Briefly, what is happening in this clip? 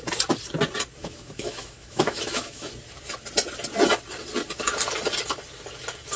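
Rummaging through a cardboard box and a fabric drone shoulder bag: light rustling with scattered small clicks and taps at irregular intervals.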